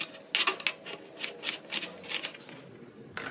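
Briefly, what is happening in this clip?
Kitchen knife slicing an onion on a cutting board.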